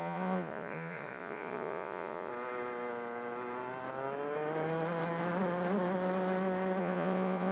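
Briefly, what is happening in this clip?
Two-stroke racing kart engine at race pace, heard from the driver's seat.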